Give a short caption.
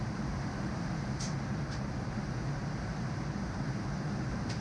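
Steady in-flight cabin drone of a Boeing 787-9, a low engine hum under an even rush of airflow, picked up by a camera stuck to the cabin window. It does not rise or fall.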